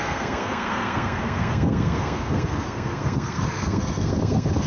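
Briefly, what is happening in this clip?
Wind buffeting the microphone over the running noise of an Alstom Régiolis regional train pulling out of the station and drawing closer. A faint steady high whine runs through it.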